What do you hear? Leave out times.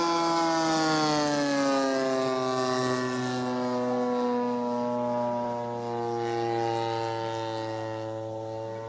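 Engine of a Giant Stik radio-controlled model airplane running in flight, its pitch rising and falling slowly several times as it changes speed and passes by.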